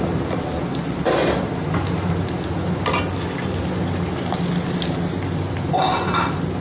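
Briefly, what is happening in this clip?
Whole potatoes sizzling in hot oil in a pan, fried golden brown, while a spoon stirs them and knocks against the pan as they are lifted out. Under a steady sizzle there are several sharp clinks.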